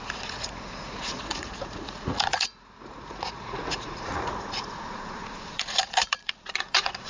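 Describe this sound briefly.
Metal climbing hardware (carabiners and rope rings) jingling and clicking, with oak branches knocking and scraping as a climber moves through the tree. The clicks and knocks come irregularly.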